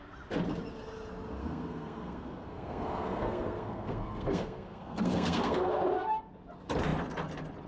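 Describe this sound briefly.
A delivery truck's steel rear liftgate and its chains being let down.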